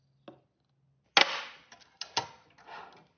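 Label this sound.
radial arm saw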